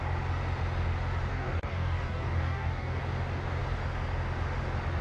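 Light single-engine propeller airplane's engine and propeller droning steadily inside the cabin on final approach to landing, with one very brief dropout a little over a second in.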